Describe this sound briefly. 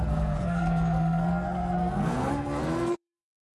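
Car engine revving up and down again and again while the car is drifted, heard from inside the cabin.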